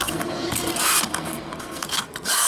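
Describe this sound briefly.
Cardboard case and scissors being handled on a table: a string of clicks and light knocks.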